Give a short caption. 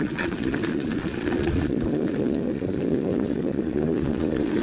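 Mountain bike rolling down a rough, stony singletrack, heard from a bike-mounted action camera: a continuous rumble with the clatter and knocks of the bike and tyres over stones and roots.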